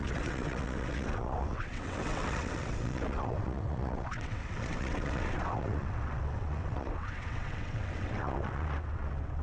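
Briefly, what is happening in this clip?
Wind buffeting a GoPro action camera's microphone, a loud steady rumble, while the snowkiter glides over snow-covered ice.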